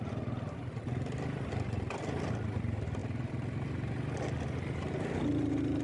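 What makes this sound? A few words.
motorcycle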